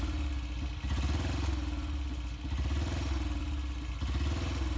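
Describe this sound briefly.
BSA Gold Star DB32's 350 cc single-cylinder pushrod engine running after years laid up.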